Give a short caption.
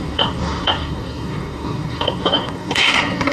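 Glass drinking jars with screw-on lids clinking and knocking as they are handled: about half a dozen sharp clinks with short ringing.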